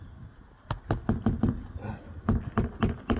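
Claw hammer striking a flat pry bar wedged under an asphalt shingle, driving it in to break the shingle's seal and pry out its nails: two runs of five sharp metal-on-metal strikes, about four a second, with a short pause between and a faint ring after the blows.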